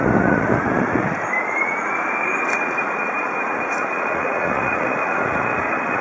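Airbus A319-100 jet engines spooling up for takeoff: a rushing roar with a fan whine that rises in pitch about one and a half seconds in, then holds steady.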